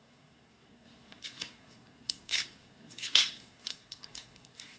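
Butter slime mixed with gooey clear slime being pressed and kneaded by hand, giving a scattered run of short clicks and pops. It starts about a second in, and the loudest pop comes a little past three seconds in.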